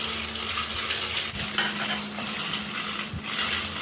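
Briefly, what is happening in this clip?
Hand chain hoist's steel chain rattling and clinking as it is hauled.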